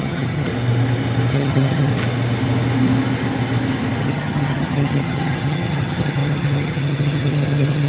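Stadler Flirt electric multiple unit, several sets coupled, running along the platform: a steady rumble of wheels on rail with a strong low hum and a thin high tone.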